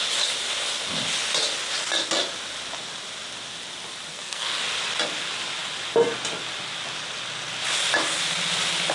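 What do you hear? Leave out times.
Food stir-frying in a wok over a propane burner: a steady sizzle, with a metal spatula scraping and tapping against the wok again and again.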